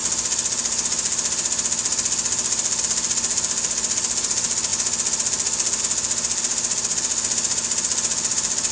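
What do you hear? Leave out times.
Tajima multi-head commercial embroidery machine running at speed, its needles stitching in a rapid, steady rhythm.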